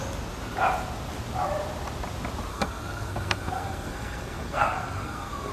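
Emergency-vehicle siren wailing, slowly rising in pitch for a couple of seconds, then falling near the end. A few short sharp sounds sit over it, the loudest about half a second in and just before the end.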